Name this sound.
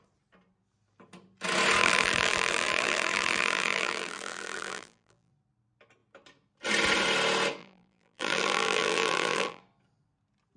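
power tool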